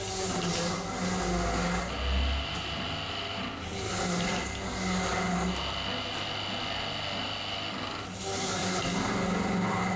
Berlin, Hobrecht- / Bürknerstr. - Bürknereck
barkeeper prepares orange juice. early evening, no guests except the recordist.
Berlin, Germany, 29 September